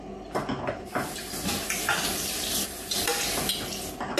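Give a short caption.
Cutlery and dishes clinking.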